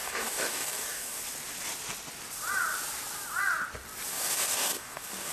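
A crow cawing twice, about a second apart, followed by a brief rustle of a padded down jacket as a plastic water bottle is tipped up to drink.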